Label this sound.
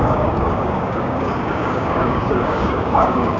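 bird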